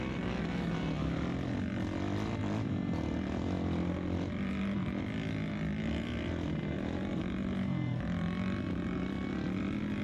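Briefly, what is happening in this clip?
Trail motorcycle engine running under load, revving up and down over and over so that its pitch keeps rising and falling.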